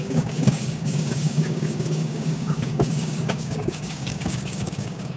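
Cloth being wiped over a stainless steel sink: a soft rubbing haze with a few light knocks, over a low steady hum.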